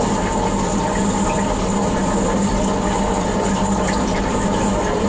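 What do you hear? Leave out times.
Water in a goldfish tank running and trickling steadily, with a steady hum underneath.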